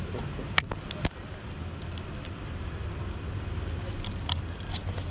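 Steady low rumble of city traffic, with two sharp clicks about half a second in.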